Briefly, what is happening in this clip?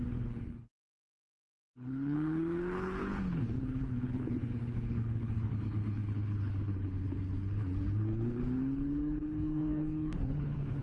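Suzuki GSX400F four-cylinder motorcycle engine pulling away and accelerating through city streets, its pitch rising through each gear and dropping at the shifts, over wind noise.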